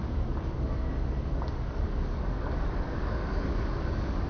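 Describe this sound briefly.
Steady rumbling din of a busy railway station, heavy in the low range, with a few faint brief tones over it.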